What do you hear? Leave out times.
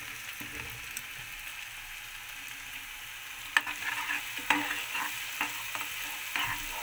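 Ground ginger and black pepper frying in ghee in a steel saucepan: a steady sizzle.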